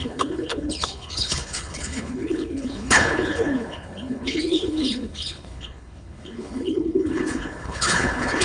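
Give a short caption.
Pigeons cooing over and over in low, rolling phrases, with a few clicks and brief rustling bursts that could be wing flaps.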